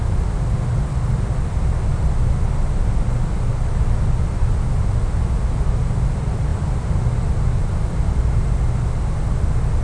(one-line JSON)
{"title": "Ascolto il tuo cuore, città. I listen to your heart, city. Several chapters **SCROLL DOWN FOR ALL RECORDINGS** - Easter Stille Nacht 433 in the time of COVID19 Soundscape", "date": "2020-04-13 03:34:00", "description": "\"Easter Stille Nacht 4'33\" in the time of COVID19\" Soundscape\nChapter LXIII of Ascolto il tuo cuore, città. I listen to your heart, city\nMonday April 13th 2020. Fixed position on an internal terrace at San Salvario district Turin, thirty four days after emergency disposition due to the epidemic of COVID19.\nStart at 3:34 a.m. end at 3:39 a.m. duration of recording 4’33”", "latitude": "45.06", "longitude": "7.69", "altitude": "245", "timezone": "Europe/Rome"}